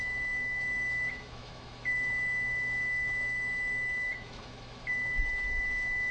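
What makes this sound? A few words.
timer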